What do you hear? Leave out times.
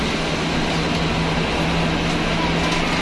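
Interior noise of a moving city bus.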